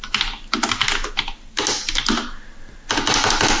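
Typing on a computer keyboard: keystrokes clicking in three short runs with pauses between them.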